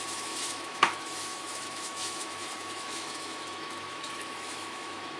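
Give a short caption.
Water bubbling and hissing in a steel pot of rice and vegetables just after being poured over it, with a steady high hum underneath.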